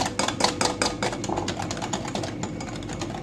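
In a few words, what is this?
spoon stirring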